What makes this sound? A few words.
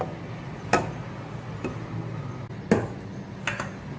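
spoon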